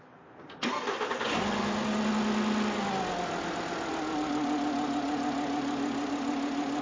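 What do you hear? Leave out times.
2009 Volkswagen Jetta's 2.5-litre inline five-cylinder engine being started.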